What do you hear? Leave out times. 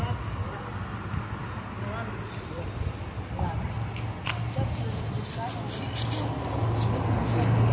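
Road traffic.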